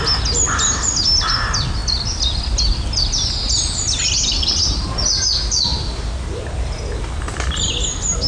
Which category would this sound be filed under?
Soundscapes > Urban